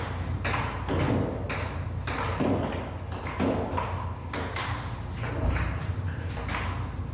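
Table tennis rally: a celluloid ping-pong ball clicking off paddles and the table top about twice a second, over a steady low hum.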